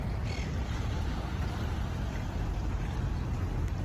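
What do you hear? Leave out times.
Wind rumbling on the phone's microphone over small waves washing gently on a rocky shore.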